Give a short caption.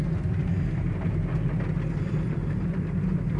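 Car driving along a road, heard from inside the cabin: a steady low engine and road rumble.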